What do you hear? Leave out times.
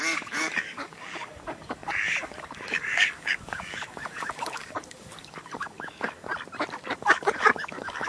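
Ducks calling in rapid runs of short quacks that come in bouts, with quieter gaps between.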